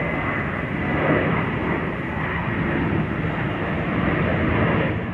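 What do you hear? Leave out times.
Jet engine noise from an Airbus A320-family airliner passing overhead: a steady rushing noise with a thin high whine.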